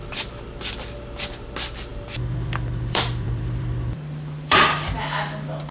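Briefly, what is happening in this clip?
Kitchen handling sounds: a run of light clicks and knocks.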